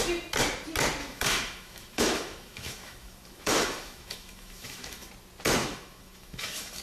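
Taut plastic packing straps on a cardboard box being cut one after another, each giving a sharp snap as it lets go and slaps the cardboard. Four come in quick succession, then single snaps follow about two, three and a half and five and a half seconds in.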